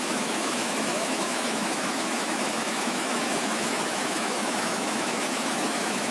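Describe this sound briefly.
Rushing river water flowing over rocks and debris: a steady, even hiss.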